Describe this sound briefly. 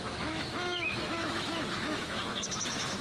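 Farm ducks quacking in quick runs of short calls.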